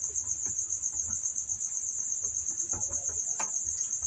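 Insect chirping in a steady high-pitched trill that pulses rapidly and evenly, with faint scuffs of a duster wiping a whiteboard underneath.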